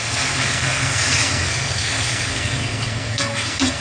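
Water poured into a hot steel pan of frying grated beetroot, sizzling and hissing. Near the end a metal spoon stirs the mix and clinks against the pan a few times.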